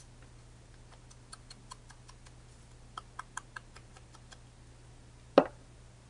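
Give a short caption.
Light tapping and dabbing of a small ink pad around the edges of a paper collage: scattered soft clicks and ticks.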